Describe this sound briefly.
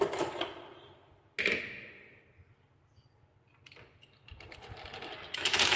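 Marbles and small balls rolling and clacking down wooden marble-run tracks, in several separate bursts of rapid clicking with short silences between.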